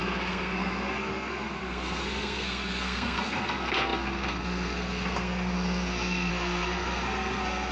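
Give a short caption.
JCB crawler excavator's diesel engine running steadily at working speed while the machine digs, swings and dumps soil.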